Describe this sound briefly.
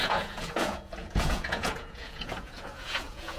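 Irregular metallic clanks, knocks and rattles of a sheet-metal blower housing, cabinet panels and hand tools being handled, coming in clusters with short lulls between them.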